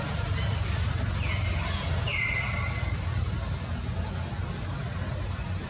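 A few faint high chirps and a brighter, slightly falling squeaky call about two seconds in, from animals in the trees, over a steady low rumble.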